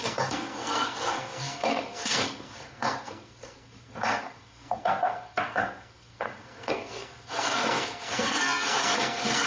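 Wooden boards sliding and scraping on a table saw's metal top and against the rip fence while the saw is switched off, with scattered knocks and clatters of wood on metal. A longer stretch of rubbing comes in the last couple of seconds.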